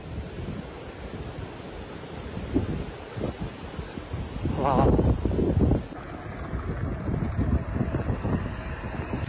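Wind buffeting the microphone of a camera carried on a moving bicycle: a rough, gusting rumble that swells loudest around the middle and then eases.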